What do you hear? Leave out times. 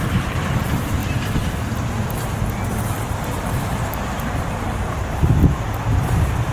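Low rumbling wind noise on the microphone, with a few brief thumps.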